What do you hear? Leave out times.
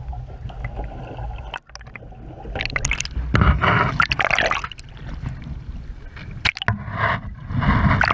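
Water splashing and gurgling against a boat's side as a hooked fish is brought up at the surface, with repeated sharp knocks. The sound breaks off abruptly a few times.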